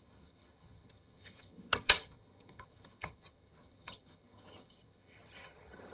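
A metal spoon clinks sharply twice as it is set down on the table about two seconds in, followed by a few light taps; near the end, paper rustles softly as the freshly burnished print is peeled off the inked lino block.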